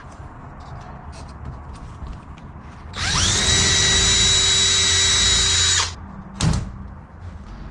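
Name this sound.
power drill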